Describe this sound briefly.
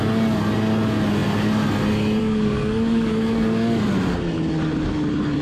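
1974 Arctic Cat Cheetah 340 snowmobile's two-stroke engine running steadily under way.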